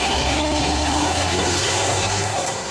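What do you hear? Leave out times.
Diesel engine of a four-axle trial truck revving hard under load as it climbs a steep rocky slope.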